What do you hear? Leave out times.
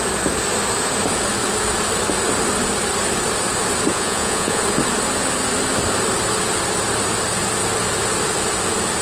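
Honey bees buzzing steadily around an open hive while a brood frame is held out of the box. A few short taps sound now and then over the buzz.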